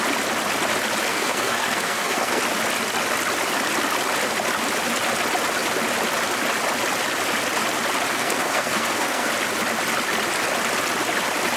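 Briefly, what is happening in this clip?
Stream water running steadily, an even rushing and trickling with no breaks.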